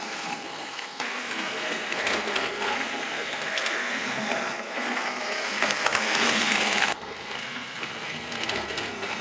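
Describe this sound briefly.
Small electric motor and wheels of an On30 model tram whirring on the track, with fine clicking, heard close to the microphone. It starts abruptly, grows louder.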